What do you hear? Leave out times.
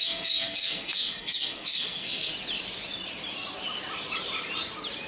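Rose-ringed parakeet calls.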